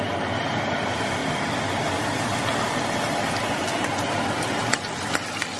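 Cod fillet coated in buttermilk and arrowroot sizzling in hot oil in a frying pan. The sizzle is steady, with sharp pops and crackles that come more often toward the end.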